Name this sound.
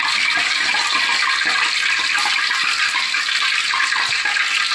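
frying, blender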